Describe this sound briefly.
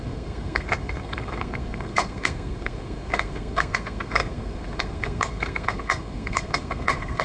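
Custom magnetic Rubik's Clock being solved at speed: rapid, irregular clicking as its pins are pushed and its dials are turned into place by hand, with some quick runs of clicks close together.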